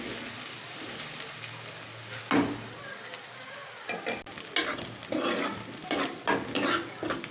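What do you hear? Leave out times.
Sliced onions frying in hot ghee in an aluminium kadai, a steady sizzle, while a metal spoon stirs and scrapes them around the pan.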